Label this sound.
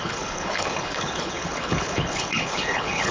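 chirping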